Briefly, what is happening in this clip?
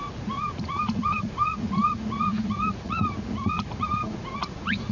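High, thin animal calls.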